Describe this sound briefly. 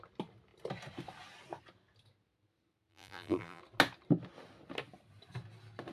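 Thick homemade liquid laundry soap poured into a plastic jug, splashing as it fills.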